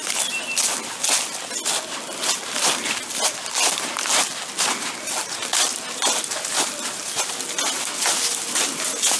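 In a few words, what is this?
footsteps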